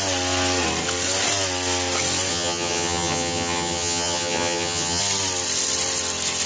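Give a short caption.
Backpack brush cutter's small two-stroke engine running at high revs, its pitch wavering up and down as the line head cuts through grass.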